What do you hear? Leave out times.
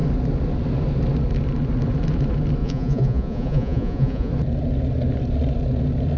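Steady wind rumble on the microphone of a bike-mounted camera, with road-bike tyre noise on tarmac, riding into a headwind.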